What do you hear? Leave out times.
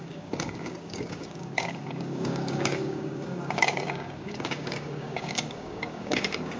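Ice cubes being picked out of a stainless steel bowl with metal tongs and dropped into a glass cup: scattered clinks and clatters of ice, tongs and metal, over a steady low hum.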